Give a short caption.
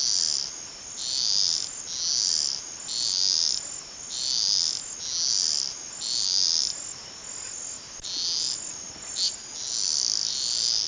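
Insects calling.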